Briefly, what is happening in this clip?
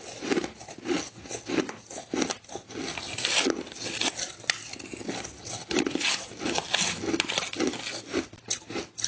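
Close-up crunching of ice being chewed and bitten, a dense run of crisp cracking crunches.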